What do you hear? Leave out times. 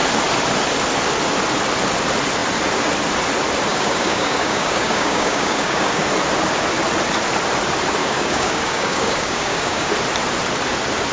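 Steady rushing of a shallow rocky forest stream running over small cascades, with a thin, steady high tone above it.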